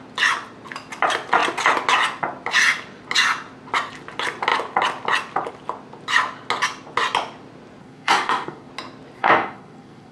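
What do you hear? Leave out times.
Metal spoon stirring a thick mix of protein powder, oats and yogurt in a ceramic bowl. Two stretches of steady scraping come first.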